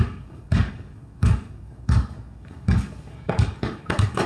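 Basketball being dribbled on a concrete driveway: slow single bounces a little under a second apart, then a quicker run of bounces near the end.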